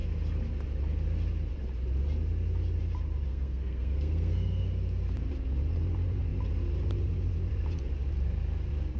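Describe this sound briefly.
Ram Power Wagon's 6.4-litre HEMI V8 running at low speed as the truck crawls along a muddy trail. Heard close up from the front fender as a loud, steady low rumble, with a few light clicks.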